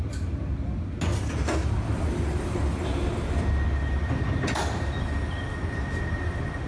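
Bus engine idling with a low rumble as the passenger doors open, with two sharp clunks about one and a half seconds in. Another clunk comes about four and a half seconds in, and a faint steady high tone starts about three and a half seconds in.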